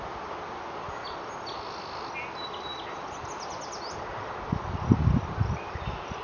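Outdoor ambience: a steady hiss with a few faint, short, high chirps, and a cluster of low bumps about four and a half seconds in.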